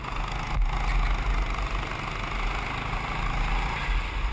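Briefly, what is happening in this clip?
Go-kart engine running at speed, its pitch rising and falling with the throttle, under heavy wind buffeting on the onboard camera's microphone.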